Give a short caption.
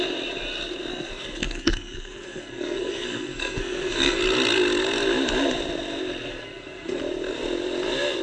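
Motocross dirt bike engine revving hard, its pitch rising and falling with the throttle and gear changes, heard from the rider's helmet camera.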